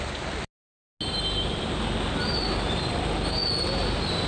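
Heavy rain hissing steadily, with a few short, high bird chirps from about two seconds in. The sound drops out completely for about half a second near the one-second mark.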